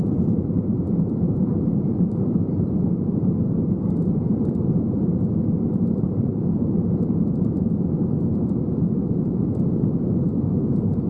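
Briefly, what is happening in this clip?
Steady cabin noise inside an Airbus A320neo on descent: a deep, even rush of airflow and Pratt & Whitney PW1100G geared-turbofan engines, heard from a window seat over the wing.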